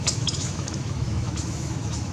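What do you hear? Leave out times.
Steady low outdoor rumble with a few light clicks scattered through it.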